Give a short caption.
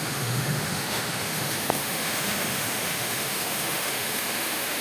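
Heavy tropical downpour on rainforest foliage: a steady, even hiss of rain.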